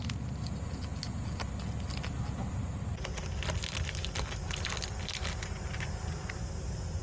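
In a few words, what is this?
plastic sachet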